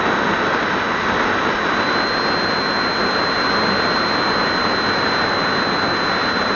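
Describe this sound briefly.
Steady rush of air over the wing-mounted camera of a Phoenix 1600 electric RC glider in flight.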